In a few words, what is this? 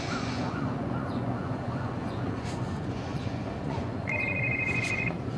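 siren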